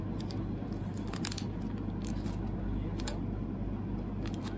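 Clear plastic photocard sleeves crinkling and rustling in a handful of short, sharp crackles as cards are slid in and handled, the loudest about a second and a half and three seconds in. A steady low hum runs underneath.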